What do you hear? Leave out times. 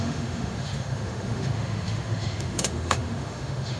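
A low steady rumble with short, high, falling bird chirps now and then.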